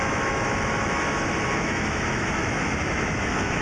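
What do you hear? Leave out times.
Audi TT RS Plus's turbocharged five-cylinder engine running hard at speed.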